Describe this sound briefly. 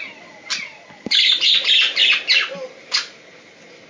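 Pet budgerigars chattering: a quick, irregular run of short, sharp chirps and squawks.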